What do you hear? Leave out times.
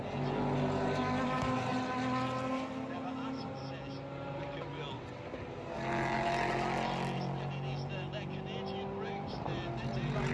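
Race car engines running on a road course as several cars go by in turn, the pitch shifting up and down with gear changes, louder in several swells as cars pass close.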